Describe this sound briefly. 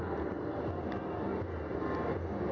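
Steady engine and road noise of a moving vehicle, heard from inside the cabin.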